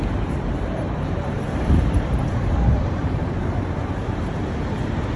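Outdoor street noise: a steady low rumble of traffic and wind on the microphone, with a couple of louder swells about two and three seconds in.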